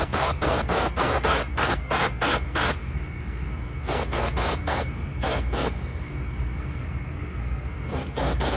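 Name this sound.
airbrush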